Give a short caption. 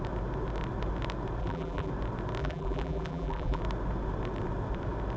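Steady road and engine noise of a moving car, heard from inside the cabin: a low, even rumble with scattered light clicks.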